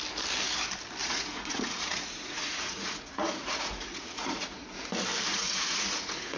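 Crinkling tissue paper and handling noise as a football boot is lifted out of its shoebox, rustling in bursts with several light knocks, the sharpest about four and a half seconds in.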